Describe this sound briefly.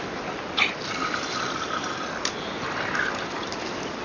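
Buffalo being milked by hand: faint, irregular squirts of milk into a small vessel, with a few soft clicks.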